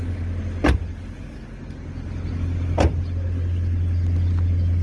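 Car doors of a Mitsubishi Galant sedan being shut: two sharp slams, one about a second in and another about two seconds later, over a steady low hum.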